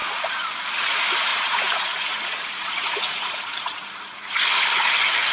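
Background recording of rushing, trickling water. It fades slightly, then swells back abruptly about four seconds in.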